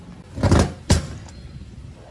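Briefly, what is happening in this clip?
A few sharp metal knocks.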